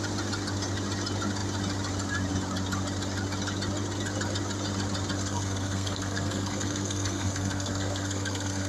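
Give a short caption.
Wheat thresher running steadily: a continuous mechanical drone with a low hum from its drive and threshing drum.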